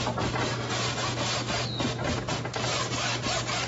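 A paintbrush scrubbing lightly over a stretched canvas in quick, short strokes in every direction, a faint rubbing swish with each stroke. A low steady hum runs underneath.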